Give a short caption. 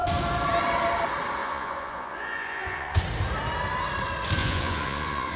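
Kendo sparring: drawn-out kiai shouts, and about five sharp impacts of stamping footwork and bamboo shinai strikes, with reverberation from a large hall.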